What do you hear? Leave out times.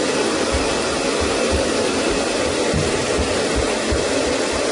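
Handheld hair dryer blowing steadily, drying a dog's coat while it is brushed.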